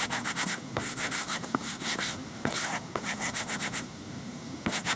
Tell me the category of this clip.
Sound effects > Human sounds and actions